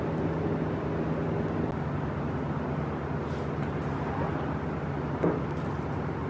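Steady mechanical hum with a faint hiss, and one sharp click about five and a half seconds in.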